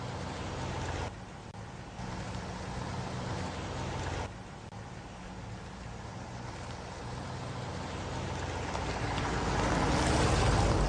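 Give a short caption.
Cargo truck engine running as the truck drives along a road: a steady low engine hum with road and wind noise.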